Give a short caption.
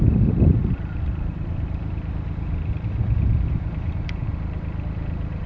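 A steady low engine hum.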